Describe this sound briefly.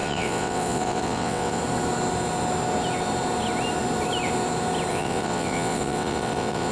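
Steady low hiss and hum of a DC TIG arc on stainless steel pipe during a cap pass, with faint short chirps in small clusters now and then.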